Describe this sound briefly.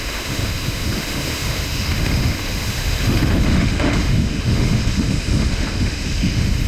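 Mountain bike descending a dirt trail at speed: a steady low rumble of wind buffeting the microphone and tyres running over dirt and gravel, with a few short clicks and knocks as the bike rattles over bumps.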